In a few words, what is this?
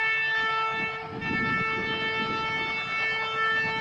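locomotive horn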